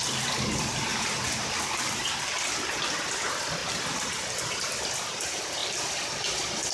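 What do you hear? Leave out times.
Rain falling on a street and parked cars as a steady hiss with scattered sharp drop hits.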